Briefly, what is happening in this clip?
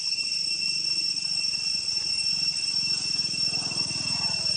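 Insect chorus of crickets or cicadas, a steady high-pitched drone held on a few fixed pitches.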